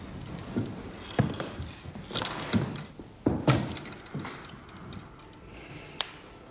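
A scattering of irregular clicks and knocks, bunched into a few clusters in the first half, then one sharp click about six seconds in.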